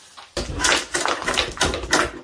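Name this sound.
drawknife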